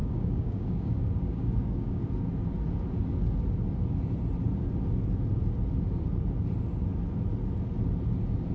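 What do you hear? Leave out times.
A car cruising at a steady speed, heard from inside the cabin: low, even road noise of tyres on asphalt and the engine running, with no change in pace.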